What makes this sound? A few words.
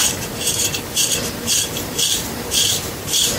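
knife scraping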